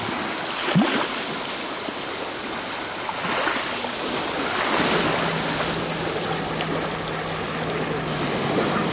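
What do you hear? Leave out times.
Small waves lapping and washing over a pebble shore, the water's hiss rising and falling with sharp clicks of stones here and there.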